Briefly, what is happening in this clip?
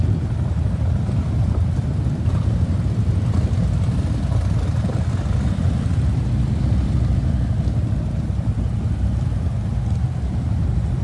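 A procession of heavy touring motorcycles and baggers rides past one after another, their engines a steady deep rumble that continues without a break.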